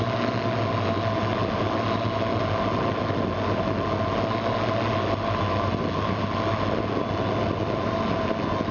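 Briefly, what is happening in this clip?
Electric motors and propellers of a multirotor FPV drone running in flight, heard by the camera mounted on the drone: a loud, steady whir with a high hum.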